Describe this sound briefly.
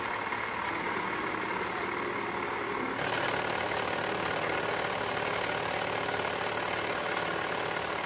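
Radio-controlled model vehicles running steadily.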